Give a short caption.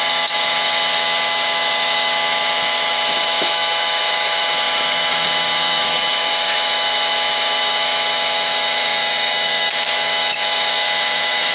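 A wooden table leg struck to knock it free of its joint: one sharp knock.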